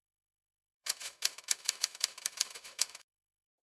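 Rapid typing on a keyboard: a quick, irregular run of sharp key clicks starting about a second in and lasting about two seconds.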